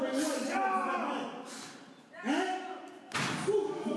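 A single heavy slam about three and a half seconds in, a wrestler's body hitting the mat or ring during the match, heard under ongoing commentary.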